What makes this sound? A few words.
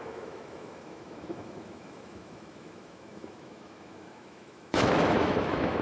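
fireworks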